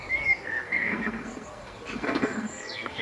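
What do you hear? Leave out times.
Small birds chirping and singing steadily in the background, many short calls one after another.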